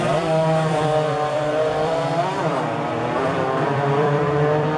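Motorcycle engines revving hard as the bikes race past, their pitch rising and falling, with more than one engine heard at once.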